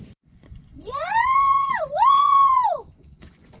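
A woman's high-pitched celebratory yell, a drawn-out "Yeah!" then "Woo!", sung out as two long held notes with a quick dip between them. It starts about a second in and lasts about two seconds, over a low steady rumble.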